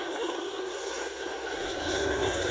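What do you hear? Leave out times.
Borewell drilling rig machinery running steadily, with rattling and scraping and a few sharp clicks.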